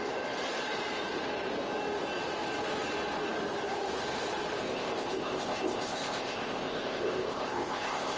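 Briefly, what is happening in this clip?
Autorack freight cars of a long CSX manifest train rolling past close by: a steady clatter of steel wheels on jointed rail, with a thin, steady high squeal from the wheels running through it.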